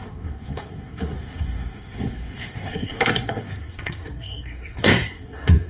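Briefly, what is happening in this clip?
Irregular clicks, knocks and thunks of hands working on a car's interior plastic trim, the door panel and the dashboard speaker grille.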